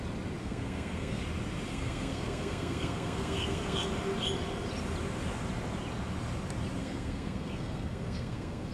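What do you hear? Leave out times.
Steady low rumble of background noise.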